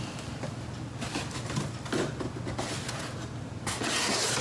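Cardboard shipping box being handled: a few brief scrapes and knocks, then a longer, louder rustling scrape about four seconds in as the box is lifted and tipped up.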